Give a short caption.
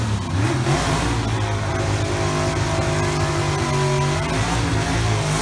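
Gasser drag-race cars' engines running and revving, their pitch repeatedly rising and falling, with voices alongside.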